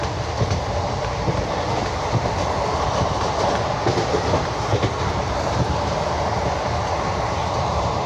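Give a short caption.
Track sound of an Indian Railways ICF passenger coach: a steady, loud rumble of the wheels on the rails with clatter over the rail joints.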